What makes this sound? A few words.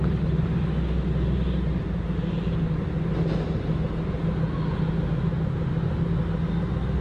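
truck engine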